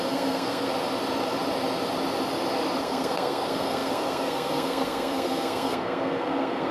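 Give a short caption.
DC TIG welder arc buzzing steadily as a pedal bracket is welded.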